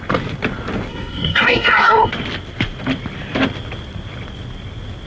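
A person's voice: one brief, wavering wordless cry about one and a half seconds in, over a faint hiss. A thin, steady high-pitched whine joins it and carries on after.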